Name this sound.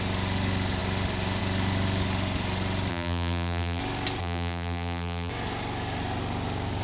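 lawn mower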